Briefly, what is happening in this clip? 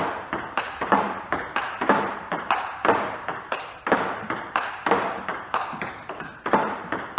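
Table tennis ball in a fast backhand topspin rally against a rebound board, clicking off the bat.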